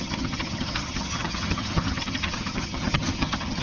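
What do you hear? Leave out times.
Canyon Spectral CF mountain bike ridden down a rough dirt trail: a steady rushing noise of tyres and air on the mount, broken by frequent knocks and rattles as the bike goes over bumps.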